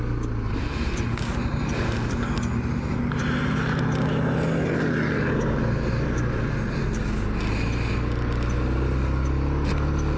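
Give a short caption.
Maxi-scooter engine pulling away and accelerating.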